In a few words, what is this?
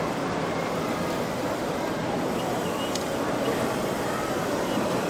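crowd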